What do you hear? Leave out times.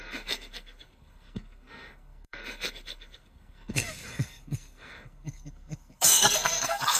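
A man's stifled laughter: short breathy bursts of giggling through his nose and mouth.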